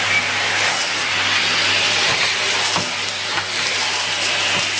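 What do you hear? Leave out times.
Numatic Henry canister vacuum cleaner running steadily with a constant motor hum, the machine being moved across carpet.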